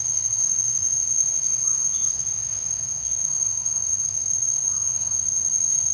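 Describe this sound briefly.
Steady, high-pitched drone of insects that does not let up. Faint short chirps come and go now and then, over a low rumble.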